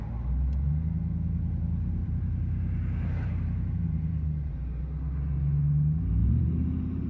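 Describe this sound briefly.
Truck engine breathing through an 8-inch Cherry Bomb glasspack muffler, heard from inside the cab while driving.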